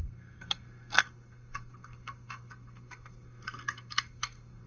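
Small screwdriver prying and scraping at the loose faceplate inside a metal oil pressure gauge case, giving scattered light metallic clicks and ticks, with a quick run of them about four seconds in.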